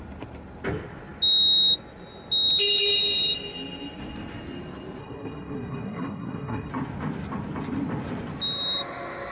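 Warning beeper of a Crown TSP very-narrow-aisle warehouse truck sounding in high, steady beeps: a short one, a longer one soon after, and a brief one near the end, over the low hum of the truck.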